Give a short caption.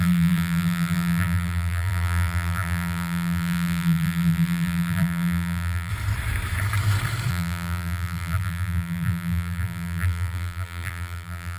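Wind rumbling on the microphone of a pole-mounted GoPro and the snowboard sliding over packed snow, with many small clicks and scrapes.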